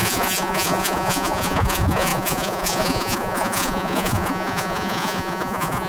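A husky's paws and claws clicking on concrete steps and paving as it goes down, the clicks thick for the first three seconds or so and then thinning out, with a couple of heavier thumps about two seconds in.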